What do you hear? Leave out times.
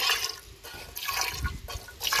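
Cow being milked by hand.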